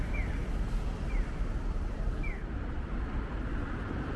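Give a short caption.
City street traffic noise, a steady low rumble.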